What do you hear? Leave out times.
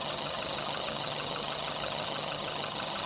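Nissan Navara 3.0 four-cylinder turbo-diesel idling steadily with an even diesel clatter.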